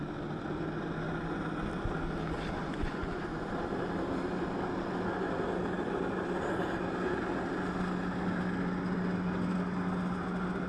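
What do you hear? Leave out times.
Jet ski engine running under throttle to drive a flyboard.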